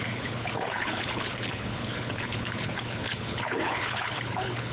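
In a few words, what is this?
water splashing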